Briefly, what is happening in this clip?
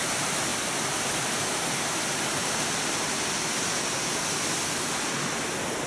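Waterfall pouring into a rock plunge pool: a steady, even rush of falling water.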